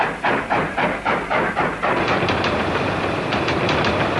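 Steam locomotive running, chuffing at about four beats a second. About two seconds in this gives way to a steady rolling rumble with quick clusters of wheel clicks over the rail joints.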